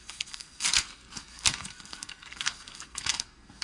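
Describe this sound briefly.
An envelope being torn open and its paper crinkled by hand: irregular rustling and ripping.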